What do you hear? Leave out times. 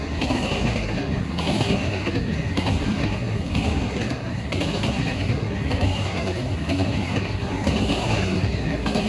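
Double-stack intermodal freight train's well cars rolling past at speed.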